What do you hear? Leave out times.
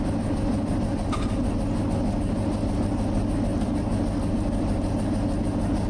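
Loud, steady, unchanging low machine-like drone.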